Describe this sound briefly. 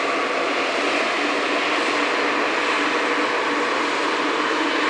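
Pratt & Whitney PW1500G geared turbofans of an Airbus A220-300 running at low thrust as the jet taxis.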